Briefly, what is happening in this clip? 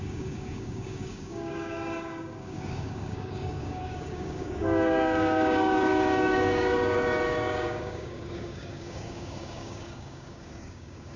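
Union Pacific GE AC44CWCTE diesel locomotive's air horn sounding the grade-crossing signal, long, long, short, long, over the growing engine rumble of the approaching loaded coal train; the last long blast is the loudest.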